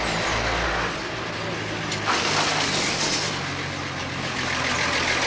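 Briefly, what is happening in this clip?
Loud engine noise of a passing craft, likened to a hovercraft.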